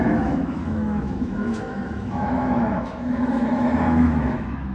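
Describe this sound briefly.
Herd of white zebu cattle lowing, with several long moos following one another and overlapping.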